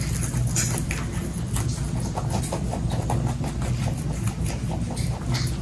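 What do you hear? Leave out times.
Two rabbits chewing dandelion leaves and stems: faint, quick, irregular crunching clicks.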